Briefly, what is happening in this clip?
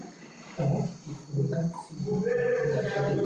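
Indistinct voices talking in a room, too unclear to make out as words.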